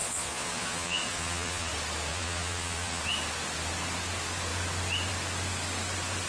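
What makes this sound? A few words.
forest ambience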